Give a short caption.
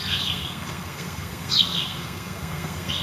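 Small birds chirping again and again, short falling chirps, over a steady low hum.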